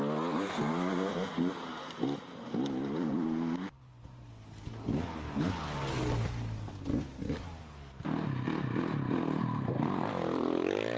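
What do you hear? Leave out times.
Dirt bike engines revving hard, their pitch repeatedly climbing and dropping, in several clips joined by abrupt cuts.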